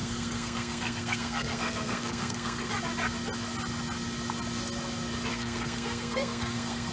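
A dog panting faintly and steadily, over a steady hum.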